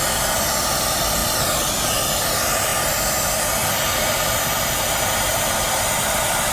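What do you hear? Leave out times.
Gas torch flame hissing steadily as it heats a copper refrigerant-line joint for soldering.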